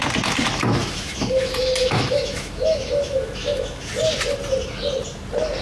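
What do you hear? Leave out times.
Ratchet with a 10 mm hex bit clicking in quick runs on the transfer case fill plug, with two sharper metal knocks.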